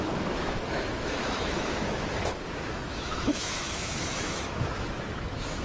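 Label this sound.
ocean waves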